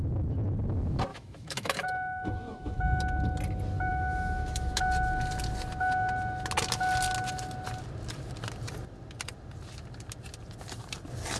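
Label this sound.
car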